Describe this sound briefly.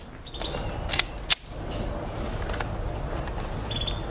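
Three sharp pistol shots from elsewhere on the range.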